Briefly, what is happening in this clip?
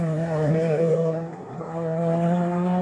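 Race car engine running hard.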